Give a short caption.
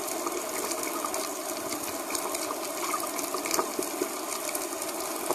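Underwater ambience: a steady watery hiss flecked with many small scattered clicks and crackles.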